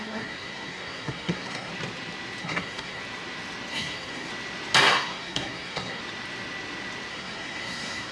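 Metal cookware clinking while sauce is served: a spoon taps and scrapes against a pan in a few light clicks, then one loud metal clank of a pot or lid on the stovetop about four and a half seconds in. A steady faint hiss and a thin high tone sit underneath.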